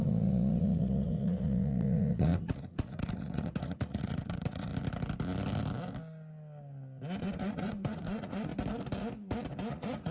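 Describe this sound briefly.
Ford Puma Rally1 hybrid rally car's turbocharged 1.6-litre four-cylinder engine. It idles on a steady note.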